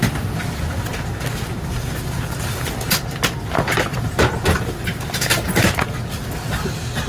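Steady low hum inside a stationary 681 series limited express car, with a cluster of sharp clicks and knocks near the middle.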